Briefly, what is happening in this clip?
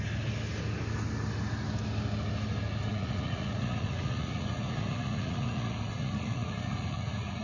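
Heavy sugarcane truck's diesel engine running steadily under load as it pulls away along a muddy track, growing gradually fainter.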